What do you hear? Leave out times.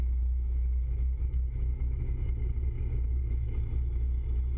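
Touring motorcycle riding steadily along a town street, heard from a camera mounted on the bike: steady engine rumble mixed with wind buffeting the microphone.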